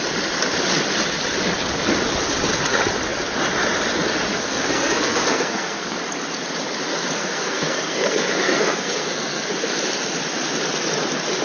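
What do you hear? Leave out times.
Sea surf.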